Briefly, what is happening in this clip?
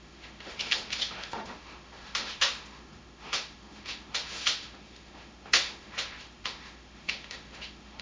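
Irregular sharp clicks and taps, sometimes several close together, from a corgi moving about on a hardwood floor and a bath mat.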